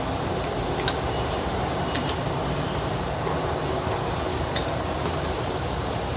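Breaded banana-filled bread rolls deep-frying in a pan of hot oil: a steady sizzle with a few sharp pops, about one second, two seconds and near five seconds in.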